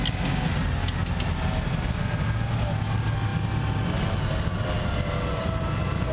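Small open car's engine running steadily while driving, a low hum with road and wind noise heard inside the open-sided cabin.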